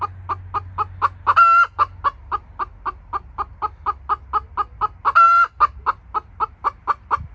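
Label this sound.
chicken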